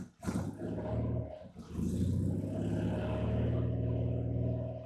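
Older motorcycle engine running, with the throttle worked by hand. It dips sharply twice in the first two seconds, then holds steady, somewhat higher revs.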